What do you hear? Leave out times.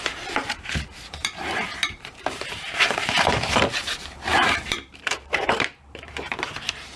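Cardstock being folded along its score lines and creased with a bone folder: repeated scraping swishes of the folder rubbing over the paper, broken by sharp clicks and taps of card and tool on the cutting mat.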